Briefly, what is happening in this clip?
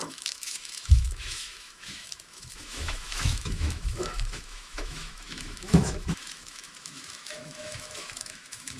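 Kindling and paper being handled and laid into a wood stove's firebox to start a fire: crinkling and tearing, with scattered knocks and thunks of wood against the stove.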